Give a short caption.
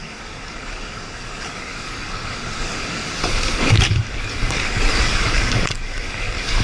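Whitewater rushing and splashing close on the camera as a kayak runs a rapid.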